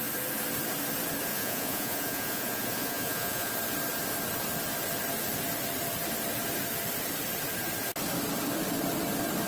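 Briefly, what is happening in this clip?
Corn mill machinery running: a steady, loud mechanical noise with a couple of steady whining tones in it. It grows louder.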